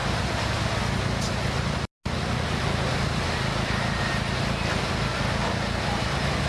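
Engine of a modified off-road 4x4 competition vehicle running steadily under load as it crawls up a steep muddy slope, with a momentary dropout in the recording about two seconds in.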